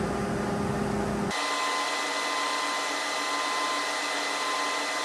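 Steady machine noise from a DIY metal powder-bed 3D printer running a print. About one and a half seconds in, the sound changes abruptly: the low hum drops out and a steady high whine comes in.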